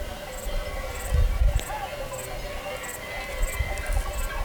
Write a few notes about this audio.
Am 12. August 2009 auf ca. 1500 Meter über NN, nahe der österreichischen Grenze, gegen 20:00 Uhr: Ein bevorstehendes Gewitter zwingt die Alpbetreiber, ihre Hirtenburschen loszuschicken, um die Rinder von einer höhergelegenen Alm auf eine tiefergelegene zu treiben. Bei genauem Hinhören hört man leise die Rufe der Hirtenburschen, die damit die Kühe antreiben. Am Vortag war bereits ein Rindvieh bei schlechten Witterungsbdingungen auf die östereichische Seite abgestürzt. Solche Unfälle passieren nicht selten, bedeuten aber immer einen gewissen wirtschaftlichen Schaden für die Betreiber einer solchen Alpe.